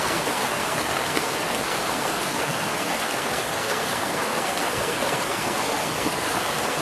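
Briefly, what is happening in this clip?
Steady rush of a flowing stream, an even water sound that does not change.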